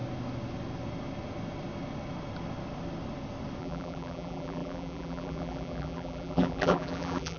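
A pickup truck's engine idling steadily, heard from inside the cab as an even low hum. A couple of short, sharp sounds come near the end.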